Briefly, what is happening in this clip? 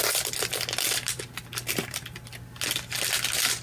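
Plastic wrapper of a small packet of Chili Nut M&M's crinkling in the hands and being torn open, in several bursts of rustling.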